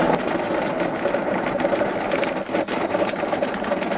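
Hand crank of a Husky height-adjustable workbench turned continuously to raise the top, its gear mechanism making a rapid, steady mechanical whirring and clicking. The footage is sped up four times, so the cranking sounds fast and continuous.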